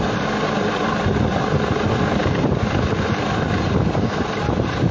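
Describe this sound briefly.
Military helicopter hovering, its rotors and engine making a steady, continuous noise.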